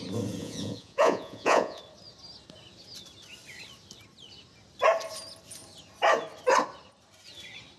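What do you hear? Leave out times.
Golden retriever puppy barking in repeated bursts of two to four short, sharp barks.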